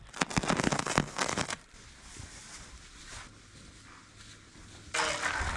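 Black plastic haylage bale wrap crackling and crinkling as it is handled, dense for the first two seconds. About five seconds in, a bucket of feed is poured into a sheep trough, a steady rushing rattle.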